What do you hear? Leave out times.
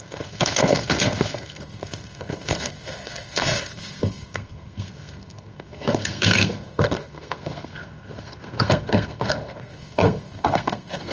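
A sealed 2024 Press Pass Premium Football hobby box being unwrapped and opened by hand.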